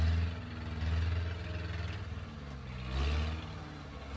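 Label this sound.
tracked vehicle engine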